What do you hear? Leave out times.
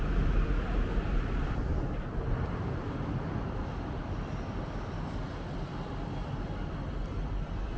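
Outdoor city ambience: a steady low rumble, with faint voices of people passing.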